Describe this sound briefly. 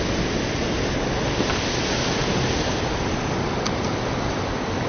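Rough ocean surf breaking and washing against a rocky shoreline, a steady rush of noise.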